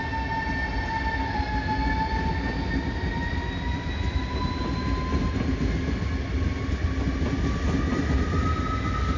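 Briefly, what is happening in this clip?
Italo ETR 675 high-speed electric train pulling out.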